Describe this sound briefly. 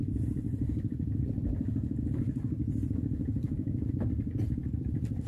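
Small wooden fishing boat's engine running steadily, a continuous low drone.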